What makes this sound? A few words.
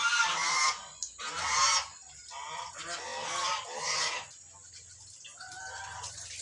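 poultry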